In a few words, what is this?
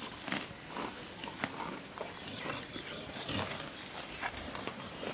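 insects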